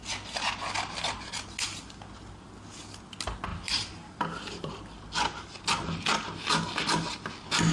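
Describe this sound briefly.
Small scissors snipping paper into pieces over and over, at an irregular pace, with paper rustling and rubbing between the cuts.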